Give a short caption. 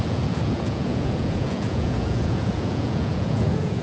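Wind buffeting the microphone over the steady wash of sea surf on the rocks, a dense low rumble with no clear events.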